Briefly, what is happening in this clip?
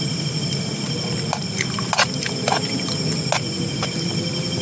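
Steady high-pitched chorus of insects.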